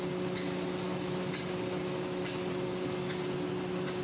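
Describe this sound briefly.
Perkins 4006 six-cylinder diesel generator engine running under load, with a fast, regular metallic knocking over its steady hum: the sign of wrong injector timing.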